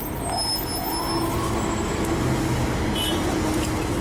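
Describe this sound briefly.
1999 Orion V transit bus engine running as the bus pulls slowly through the intersection, a steady drone over street traffic noise.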